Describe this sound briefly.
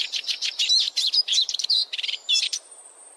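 Eurasian siskin singing: rapid twittering and trilling phrases of high chirps and whistles.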